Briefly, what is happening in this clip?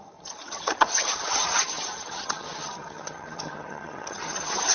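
Rustling and rubbing noise on a body-worn camera's microphone as the officer moves in the patrol car's driver's seat.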